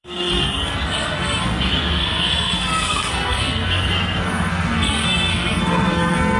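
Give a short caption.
Road traffic with a steady engine rumble and frequent short car horn honks, some overlapping.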